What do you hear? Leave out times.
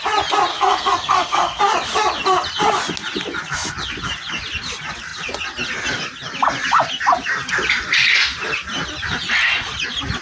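Domestic poultry calling.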